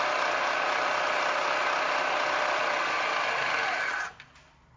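End mill in a vertical milling machine cutting a metal block: a loud, steady machining noise with a whine. It stops abruptly about four seconds in, leaving only a low hum.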